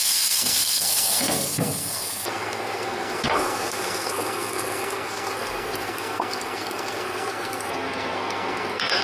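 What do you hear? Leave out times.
Steak sizzling loudly in a frying pan.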